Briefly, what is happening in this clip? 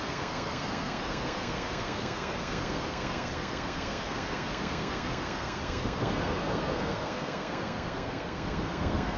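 The Teesta River in flood, a steady loud rush of fast-flowing water.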